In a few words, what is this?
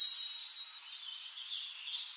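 songbird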